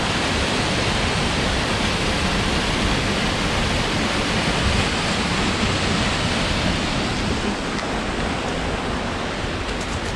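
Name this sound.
water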